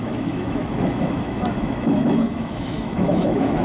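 Nishitetsu electric commuter train pulling out of the station, heard from inside the front car: a steady running rumble with a few light clicks and brief hisses about three seconds in.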